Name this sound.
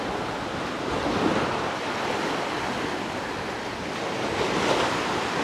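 ocean waves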